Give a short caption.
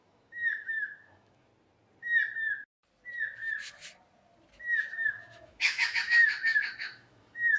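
Stork-billed kingfisher calling.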